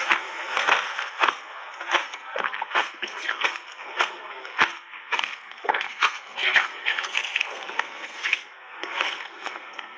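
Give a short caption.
Shaved ice being chewed in big bites.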